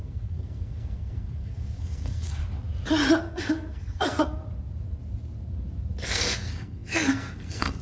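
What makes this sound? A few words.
gasping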